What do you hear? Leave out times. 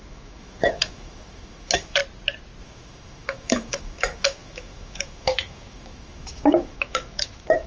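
Clear liquid sloshing inside a capped plastic bottle tilted back and forth close to the microphone, making irregular plops and glugs.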